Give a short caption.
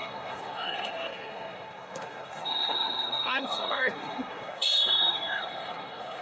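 Busy wrestling-hall din: coaches and spectators talking and calling out, with repeated high squeaks of wrestling shoes on the mats.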